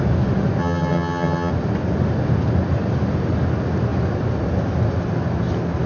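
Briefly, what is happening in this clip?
Bus horn sounded in blasts over the steady drone of the coach's engine and tyres, heard from inside the driver's cab.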